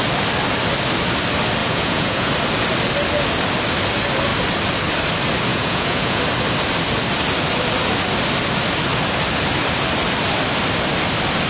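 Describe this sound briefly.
Steady, loud rush of a swollen, muddy river in flood pouring through a channel and throwing up spray.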